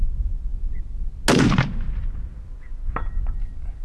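A single rifle shot from a 6.5 PRC bolt-action rifle fitted with a muzzle brake: one sharp crack about one and a half seconds in, with a short echoing tail.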